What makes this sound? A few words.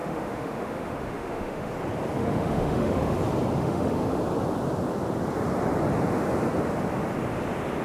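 ocean waves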